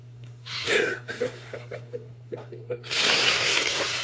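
Laughter trailing off in short, rhythmic bursts, over a steady low hum. Near the end comes about a second of loud hissing noise.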